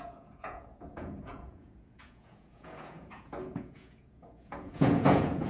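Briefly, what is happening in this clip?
An aluminium RV-7 fuselage being turned by hand on a wooden 4x4 rotisserie, with knocks, clicks and creaking from the pivot and wooden frame.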